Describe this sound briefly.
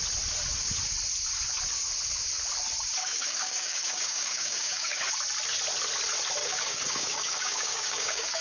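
Outdoor tap running steadily into a metal basin, the stream splashing over leafy greens and herbs as they are rinsed by hand.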